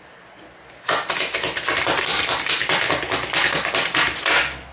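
A tarot deck being shuffled by hand: a quick run of crisp card clicks and slaps, about six a second, starting about a second in and stopping shortly before the end.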